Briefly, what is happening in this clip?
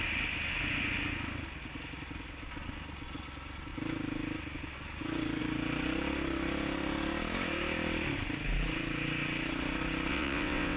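Dirt bike engine running along a trail, its pitch rising and falling with the throttle.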